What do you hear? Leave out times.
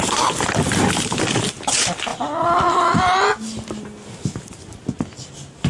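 Laying hens clucking as they crowd in to be fed.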